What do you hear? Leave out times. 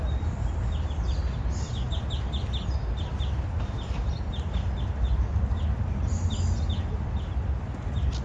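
Small birds chirping in short, repeated calls.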